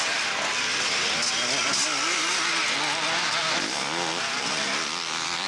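Several motocross bikes racing on a dirt track, their engines revving up and down in pitch as the riders work the throttle.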